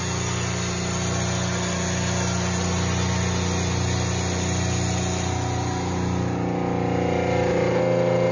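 Household equipment running with a steady low mechanical hum and hiss. About six and a half seconds in, the hiss fades and a steadier, higher hum comes up and grows slightly louder.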